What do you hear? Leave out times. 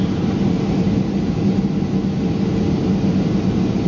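Steady in-flight cabin drone of a Boeing 737-800, heard from a seat beside its CFM56-7B turbofan engine: the engine's low hum under an even rush of air.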